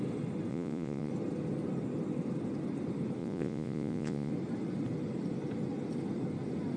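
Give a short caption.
Steady jet engine and airflow noise heard inside an airliner cabin on final approach, with a thin steady whine running through it.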